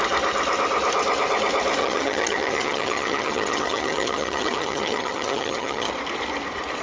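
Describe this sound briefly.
Toy train set locomotive running on plastic track: a small electric motor whirring with a fast, rhythmic clatter of gears and wheels.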